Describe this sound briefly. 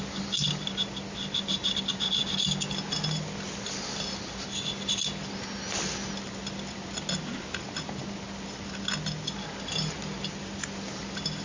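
Small steel razor scraper scraping not-yet-cured Hxtal clear epoxy residue off the glazed porcelain inside a vase rim: scattered short scratches and sharp ticks of metal on porcelain.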